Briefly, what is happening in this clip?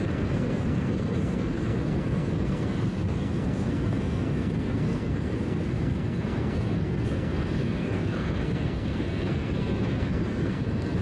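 Freight train cars rolling past on steel rails: a steady rumble of wheels on track that goes on without a break.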